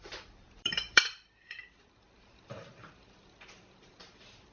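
A metal utensil clinking against a glass bowl: three sharp clinks about a second in, followed by a brief ring, then a few fainter taps.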